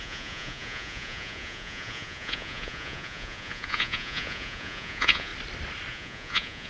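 Cross-country skis gliding over snow with a steady faint hiss, and a few short sharp clicks at irregular intervals.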